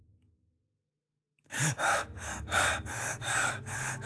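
A low ambient drone fades out, and after a brief silence rapid, heavy panting breaths start, about four a second, as of a frightened person gasping for air.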